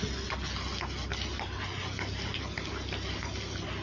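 Garden hose spraying water onto a horse's head and neck: a steady hiss of spray with irregular spattering ticks as the water hits the coat and wet ground.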